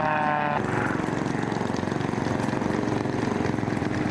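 A propeller aircraft engine running for the first moment, then cut to the small engine of a four-wheeler ATV running at low speed with a rapid, even pulse as it tows a light biplane.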